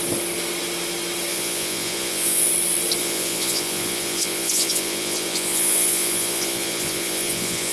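Creek-side outdoor ambience: a steady hiss of flowing water, with a short high-pitched chirring repeating about every three seconds and a few sharp clicks around the middle.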